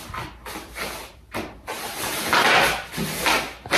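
Rummaging: a series of short rustles and knocks as items are handled and moved about, the loudest about two and a half seconds in.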